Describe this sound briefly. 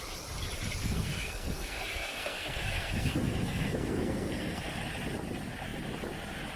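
Wind gusting across the camera microphone: an uneven rushing rumble that rises and falls.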